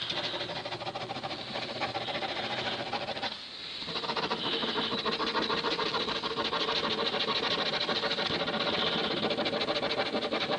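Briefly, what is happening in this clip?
Pen nib scratching across paper in fast, continuous circular scribbling strokes, with a few brief pauses. A faint steady hum sits underneath.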